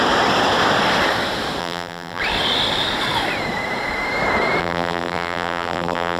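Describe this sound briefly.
Sea surf washing on a beach, with wind on the microphone.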